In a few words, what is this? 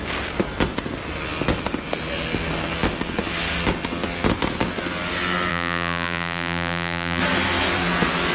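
fireworks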